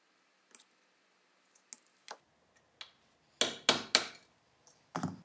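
A few small metal clicks of a steel tool against rusty Luger P08 parts, then three quick sharp metal taps and a fourth about a second later as a pin is worked with a punch.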